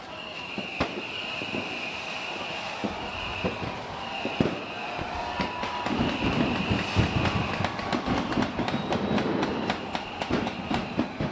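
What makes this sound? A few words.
fireworks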